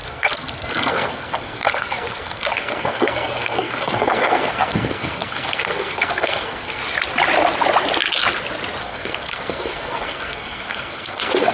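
River water rippling and splashing around a kayak moving through a shallow riffle, with scattered small splashes and knocks.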